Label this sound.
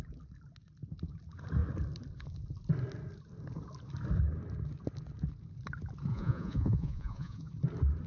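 underwater water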